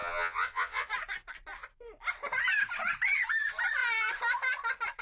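Young children laughing and giggling in high-pitched voices, with a quick warbling trill of laughter near the end.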